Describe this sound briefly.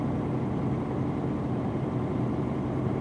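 Semi truck's diesel engine running steadily at highway speed, heard from inside the cab along with a steady rush of tyre and road noise.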